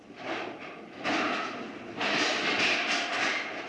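Audience applause, a dense even clatter of clapping that swells about a second in and grows louder again about two seconds in.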